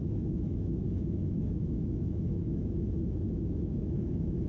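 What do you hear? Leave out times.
Steady low cabin rumble of a Boeing 737-800 in motion: the CFM56 engines and airflow heard from inside the passenger cabin, holding even throughout.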